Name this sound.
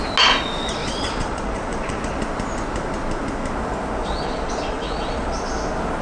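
tin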